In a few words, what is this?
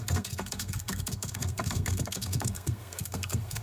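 keyboard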